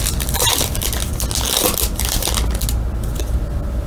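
Plastic wrapper of a 2013 Fleer Retro basketball card pack crinkling and tearing as it is ripped open by hand. The rustling runs for about three seconds, then dies down.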